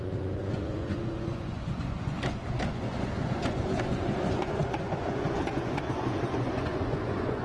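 Tatra T3 tram running past on its rails: a whine rising slightly in pitch at first, then a growing rumble with a dozen or so sharp clicks of the wheels over rail joints as it comes alongside. The sound cuts off abruptly near the end.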